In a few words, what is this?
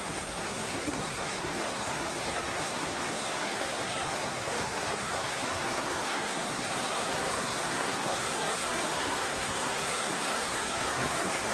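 water splash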